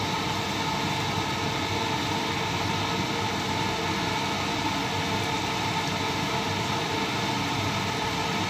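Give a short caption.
Steady whirring drone of a kitchen ventilation fan.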